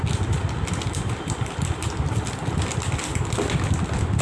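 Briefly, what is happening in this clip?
Plastic mailer bag crinkling and rustling as it is handled and cut open with scissors, with irregular clicks and snips throughout.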